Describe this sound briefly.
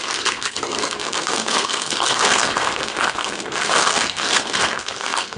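Plastic crinkling and crackling as a strip of small plastic bags of acrylic diamond-painting drills is handled.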